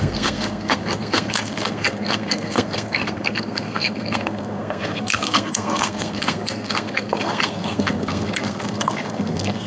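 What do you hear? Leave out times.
Close-miked chewing and wet mouth clicks of a person eating a mouthful of soy sauce egg rice.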